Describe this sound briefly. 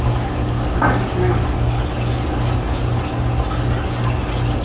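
A potato being cut by hand with a small knife over a bowl.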